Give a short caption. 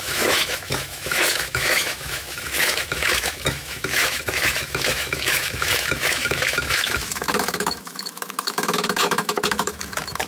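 Hands kneading and squeezing a large mass of slime, making a dense run of clicks and crackling pops.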